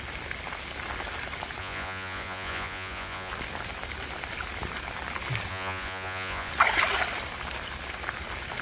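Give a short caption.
Rain falling steadily on shallow water.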